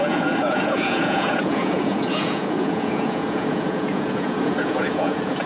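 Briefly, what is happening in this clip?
Distant CN GP38-2W road-switcher's diesel engine (16-cylinder EMD 645) running steadily as a low rumble while it shunts freight cars.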